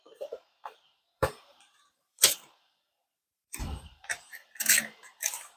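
Pages of a card deck's paper guidebook being leafed through: scattered soft clicks and rustles, a sharper tap about two seconds in, then a run of quicker rustles near the end.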